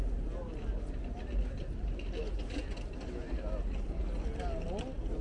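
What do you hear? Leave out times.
City street noise: a heavy, steady low rumble of traffic and air.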